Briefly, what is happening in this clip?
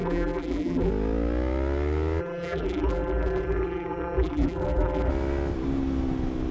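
2016 Yamaha MT-03 with an Arrow Thunder full-system exhaust, being ridden and accelerating.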